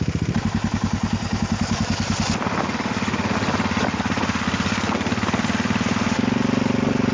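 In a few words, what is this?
motorcycle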